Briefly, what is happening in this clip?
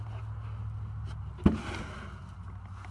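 Low steady rumble of handling and wind on a handheld camera's microphone as it is moved under the car.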